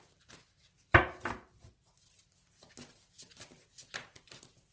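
A deck of tarot cards being handled on a table: one sharp thump about a second in, then light scattered clicks and taps as the cards are shuffled and drawn.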